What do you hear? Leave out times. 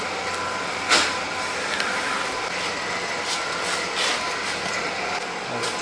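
Steady machine hum in a workshop.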